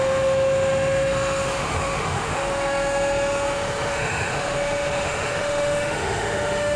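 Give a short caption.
Dump trailer's hydraulic pump motor running as it raises the loaded bed: a steady whine that climbs slowly in pitch.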